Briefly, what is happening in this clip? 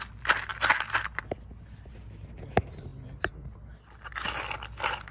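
Dry kibble and boiled ground beef being stirred in a stainless steel bowl with a plastic spatula.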